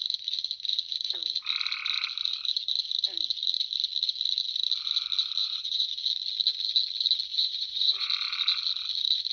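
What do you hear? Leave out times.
A chorus of pond frogs.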